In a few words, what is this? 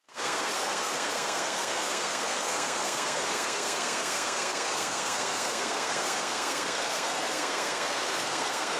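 river rapids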